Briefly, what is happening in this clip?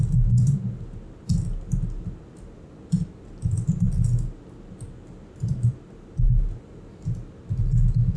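Typing on a computer keyboard in quick bursts of keystrokes with short pauses between them.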